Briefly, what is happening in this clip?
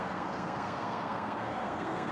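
Steady, even traffic noise from a nearby road, with no distinct passing vehicle standing out.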